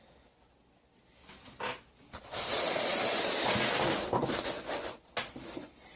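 Rubbing, rustling handling noise lasting about two seconds, loudest in the middle, from the recording device being picked up and moved close over its microphone. A click comes before it and a few light knocks follow.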